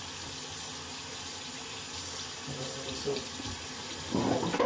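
Bathroom tap running steadily into a sink. Near the end comes a short, loud clatter, which is soap containers being dropped.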